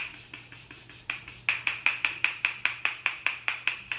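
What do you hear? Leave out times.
A small makeup item clicked or tapped in the hand.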